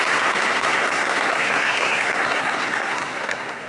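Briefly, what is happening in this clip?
Concert audience applauding, with a few brief held whistles.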